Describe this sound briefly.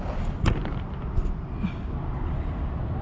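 Steady low outdoor rumble.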